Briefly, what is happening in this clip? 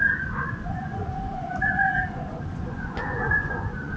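Night chorus of calling animals: many short, high whistled notes repeating and overlapping from several callers.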